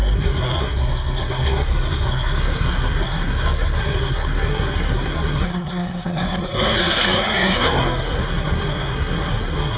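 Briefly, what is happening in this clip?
Prawn trawler's inboard engine running steadily under way, a loud low drone with the rush of water and wind over it.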